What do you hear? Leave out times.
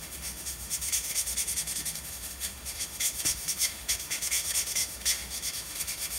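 Stampin' Blends alcohol marker tip rubbing over a small paper cutout in short, repeated colouring strokes. The scratching is faint.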